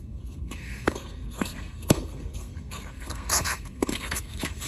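Tennis rally: a series of sharp pops from the ball hitting racket strings and bouncing on the court, the loudest about two seconds in, with the near player's stroke about four seconds in and shoe scuffs on the court surface.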